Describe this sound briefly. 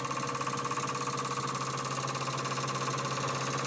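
Common rail injector test bench running, its drive motor and high-pressure pump making a steady mechanical hum with a constant whine.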